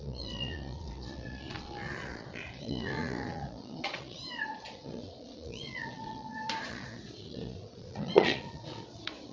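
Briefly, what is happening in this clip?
Kittens mewing over and over in short, high cries.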